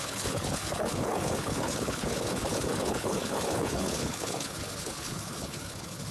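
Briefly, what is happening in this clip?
Vintage John Deere farm tractor's engine running steadily under load while pulling a planter, heard close up from the machine, with the planter's mechanical clatter.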